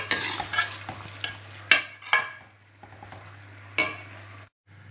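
Metal spatula stirring and scraping against a steel kadai of frying potatoes, radish pods and fenugreek leaves, with a light sizzle underneath. A few sharp scrapes stand out, the loudest about two seconds in.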